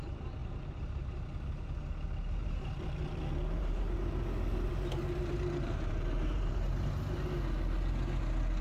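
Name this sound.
dump truck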